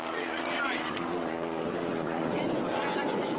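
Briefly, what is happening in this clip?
Players calling and shouting to one another across an outdoor soccer field, with a steady droning hum beneath the voices.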